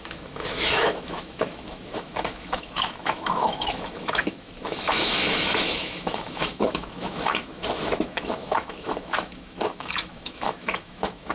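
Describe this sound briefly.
Close-miked mouth chewing raw beef.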